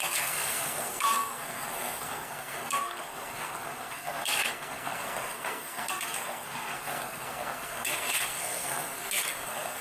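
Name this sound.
wok stirring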